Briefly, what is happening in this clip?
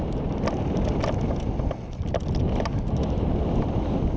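Wind rumbling on a helmet-mounted camera microphone as a mountain bike rolls fast down a dirt and gravel trail, with tyre noise and scattered sharp clicks and rattles from the bike over the rough ground.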